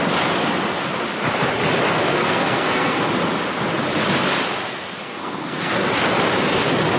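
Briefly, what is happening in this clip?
Ocean surf.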